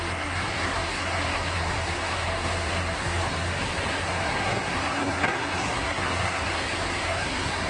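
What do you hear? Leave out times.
Hyundai crawler excavator's diesel engine running steadily under load as it digs and swings, a loud, even, low drone.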